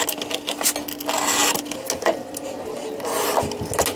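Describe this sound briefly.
Leatherworking handling sounds: irregular clicks and taps of tools and leather pieces on a cutting mat and bench, with stretches of scraping and rubbing.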